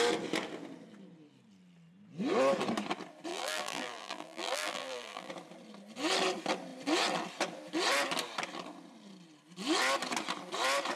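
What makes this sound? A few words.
car engine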